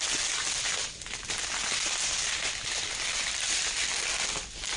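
Crinkling of a clear plastic strip of sealed diamond-painting drill bags being handled and folded. It runs almost throughout, with short lulls about half a second in and near the end.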